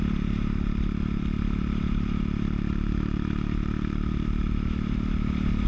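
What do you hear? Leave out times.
Buell motorcycle engine running steadily at cruising speed, heard from on board the bike.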